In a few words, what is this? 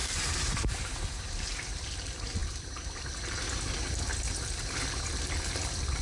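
simmering stew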